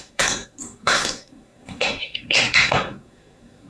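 Plastic squeeze bottle of mustard, held upside down with its cap off, squirting in about six short bursts as it is squeezed over the bowl.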